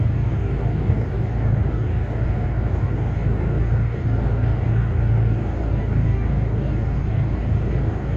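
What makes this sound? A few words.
diesel engine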